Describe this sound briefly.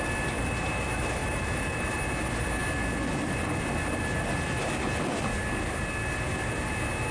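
Nankai 7100 series resistance-controlled electric train running at speed, heard from on board: a steady rolling rumble with a constant whine from the traction motors and gears.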